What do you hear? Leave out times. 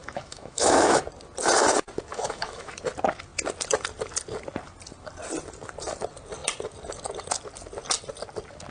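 Close-miked eating of spicy snail rice noodles: a steady run of small chewing and biting clicks, with about six louder slurps of noodles spread through.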